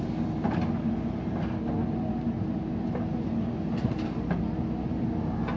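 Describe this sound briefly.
JCB 3DX backhoe loader's diesel engine running steadily while the backhoe arm works, with a few short knocks over it.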